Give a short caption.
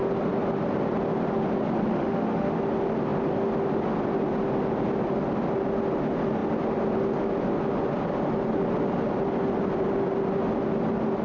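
Steady drone of a car ferry's engines and machinery, heard on its enclosed car deck, with a low hum holding two steady tones.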